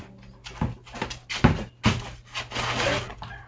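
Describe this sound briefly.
Basketball bouncing on concrete with sneaker steps during one-on-one play.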